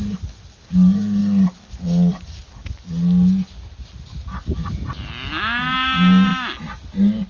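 British White cattle bellowing over and over: a string of short, low moos, and one long, higher call about five seconds in whose pitch rises and then falls. The cows are riled up over an old cow hide.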